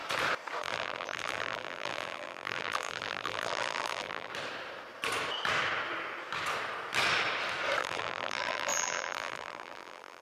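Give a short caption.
Basketball bouncing on a hardwood gym floor in a string of irregular thuds, with shots striking the backboard and rim. Each impact echoes around the large empty gym.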